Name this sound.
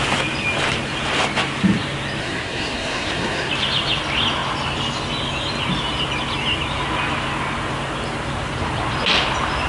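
outdoor ambience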